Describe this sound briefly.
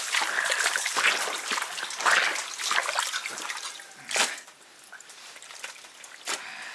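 Raw beef omasum tripe being scrubbed and squeezed by hand in a basin of water.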